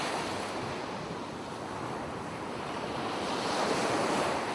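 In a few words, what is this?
surf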